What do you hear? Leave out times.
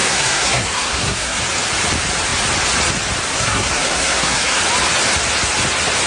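Fast floodwater rushing down a street, a loud steady rushing noise without a break, carrying cars along in a flash flood.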